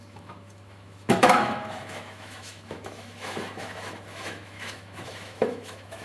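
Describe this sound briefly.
Gloved hands kneading crumbly, butter-rich cheese dough in a ceramic bowl: irregular rubbing, squeezing and scraping against the bowl.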